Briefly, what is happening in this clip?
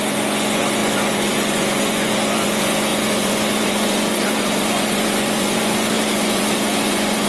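Cessna 210 Centurion's six-cylinder piston engine and propeller droning steadily in cruise flight, heard from inside the cabin.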